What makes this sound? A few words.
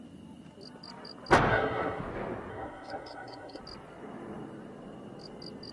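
firework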